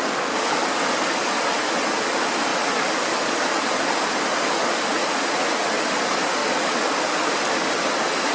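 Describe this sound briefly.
Mountain stream rushing over rocks in small white-water cascades: a steady, unbroken rush of water.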